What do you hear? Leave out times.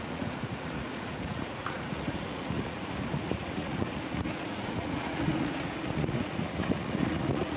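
Wind buffeting the microphone and road noise from a moving bicycle, with a faint steady hum.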